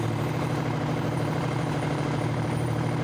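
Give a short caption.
Vintage tractor diesel engines running hard under load while dragging a tractor-pulling weight sled, a loud steady engine note whose pitch wavers slightly.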